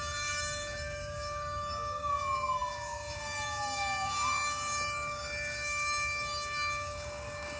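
Super Sirex outdoor warning siren sounding a steady alert tone, its rotator broken. A police car siren wails in the background, slowly rising and falling twice.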